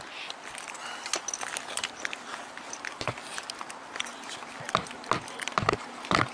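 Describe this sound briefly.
Footsteps and the knocking and rustling of gear against a chest-worn body camera as its wearer moves.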